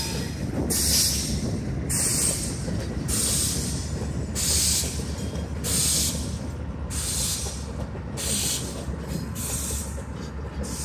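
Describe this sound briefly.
A consist of CN diesel locomotives moving slowly away on yard track.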